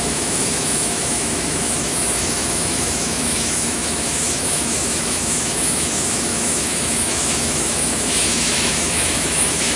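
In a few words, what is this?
spray gun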